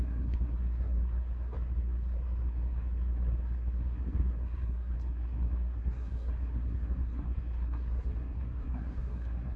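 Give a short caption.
Shinkansen bullet train heard from inside the passenger car: a steady low rumble of the train running on the track.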